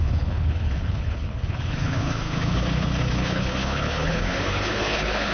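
Motor scooter engine running as the scooter pulls away, a low rumble first, then a steady engine note that comes in about one and a half seconds in and holds.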